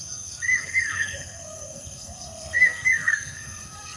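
A bird calling outdoors: a pair of short arched chirps about half a second in, repeated about two seconds later, over a faint open-air background.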